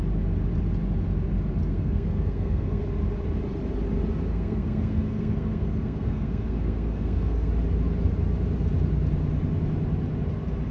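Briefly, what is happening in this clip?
Motor vehicle engine running with a steady low rumble, its note swelling and easing a little.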